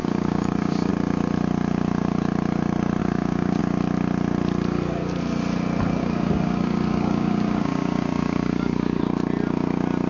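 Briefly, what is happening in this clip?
Emergency vehicle siren.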